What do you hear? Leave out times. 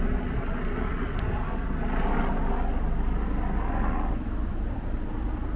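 Outdoor city ambience.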